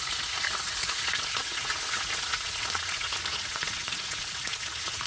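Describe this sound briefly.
Food frying in hot oil in a pan.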